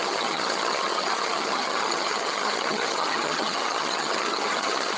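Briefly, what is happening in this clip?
Fast, shallow mountain stream rushing and splashing over rocks and small drops between boulders, heard close up. It is a steady, even rush of water throughout.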